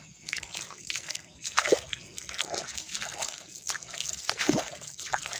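Feet wading through calm, shallow seawater: irregular sloshing splashes and drips, about two a second.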